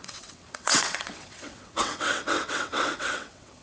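A sharp sudden sound about a second in, then a run of rapid, short nervous breaths or whimpers, about five a second, from a frightened person.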